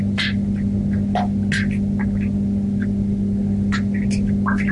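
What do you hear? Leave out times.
A kitten pawing and dipping its head into a ceramic water bowl: scattered small splashes and drips.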